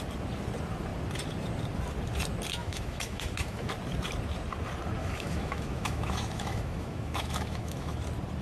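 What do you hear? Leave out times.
Irregular sharp clicks and snaps, a few at a time.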